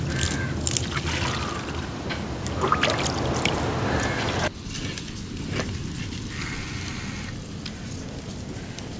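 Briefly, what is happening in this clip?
Water sloshing and trickling in a clay pot, with short gurgles.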